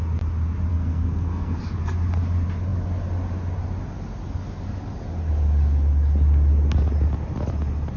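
A steady low rumble that swells louder about two-thirds of the way through, then eases, with a couple of faint clicks.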